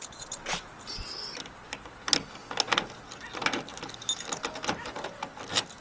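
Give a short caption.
Irregular clicks, knocks and rustling from a phone being handled while someone gets into a car.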